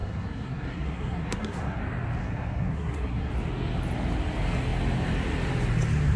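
Outdoor street ambience: a steady low rumble of road traffic, growing louder about five and a half seconds in.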